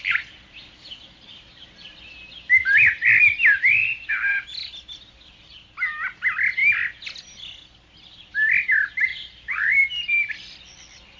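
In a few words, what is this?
bird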